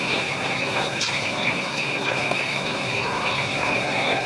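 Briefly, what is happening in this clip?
Night chorus of frogs calling: a steady high trilling.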